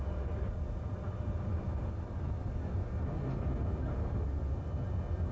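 Alstom TFS tram running along street track, heard from inside the driver's cab: a steady, low running noise with faint steady tones above it.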